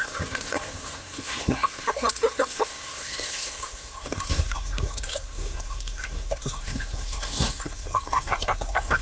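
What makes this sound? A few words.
poultry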